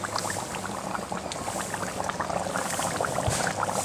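Fish curry bubbling in a metal kadai: a steady, fine crackle of many small bubbles and pops as it simmers.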